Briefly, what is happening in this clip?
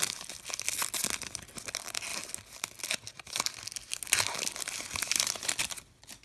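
Trading-card pack wrapper being torn open and crinkled as the stack of cards is pulled out.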